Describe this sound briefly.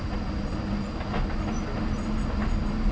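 Car driving along a rough dirt road: a loud, steady rumble of tyres and rattling, with scattered knocks of gravel.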